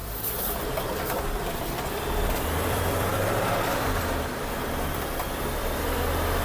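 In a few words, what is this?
van engine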